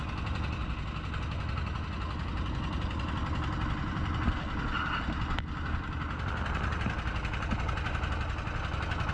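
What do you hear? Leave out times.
Small boat under motor power running at speed: a steady engine drone mixed with rushing wind and water.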